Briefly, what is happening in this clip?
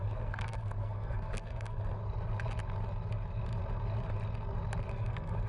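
Cyclocross bike being ridden over rough trail.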